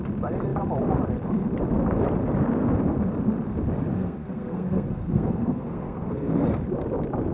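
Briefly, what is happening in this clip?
Steady rumbling wind and water noise on an open-air camera microphone out on choppy sea from a small boat, rising and falling in level, with indistinct muffled voices.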